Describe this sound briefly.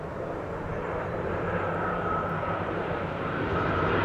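Three WWII piston-engined fighters, a Spitfire and two Hurricanes, flying past in formation. Their engines make a steady drone that grows louder as they pass overhead.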